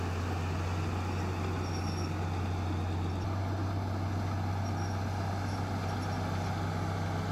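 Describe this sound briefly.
Komatsu D53A crawler bulldozer's diesel engine running steadily under load as it pushes soil with its blade.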